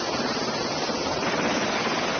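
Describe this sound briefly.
Loud, steady turbine engine noise of aircraft running on a carrier flight deck.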